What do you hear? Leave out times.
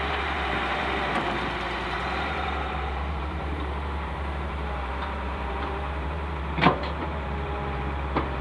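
Diesel engines of a Caterpillar tracked excavator and an idling Sonalika tractor running steadily, the excavator's pitch rising and falling as its hydraulics work the boom and bucket.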